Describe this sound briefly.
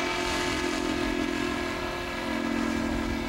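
Goldwing ultralight's engine and propeller droning as it flies past.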